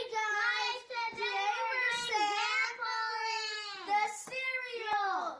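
A child singing a tune in a high voice, holding long notes with short breaks, and a single sharp click near the end.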